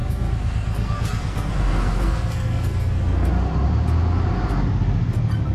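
Steady low rumble of road traffic, growing a little louder about two seconds in.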